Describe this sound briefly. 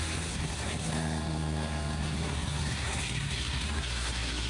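Single-engine light propeller airplanes taxiing with their piston engines running steadily.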